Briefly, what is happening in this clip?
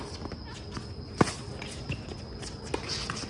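Tennis balls being struck by rackets and bouncing on a hard court in doubles rallies.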